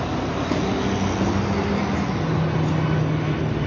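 A truck engine running steadily, a low hum whose pitch drops a little about halfway through.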